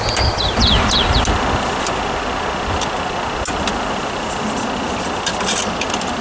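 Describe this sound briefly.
Scattered clicks and light snaps of hand work on the throttle cable and linkage at a 1993 Chevy K3500's throttle body, as the sticky old cable is being replaced.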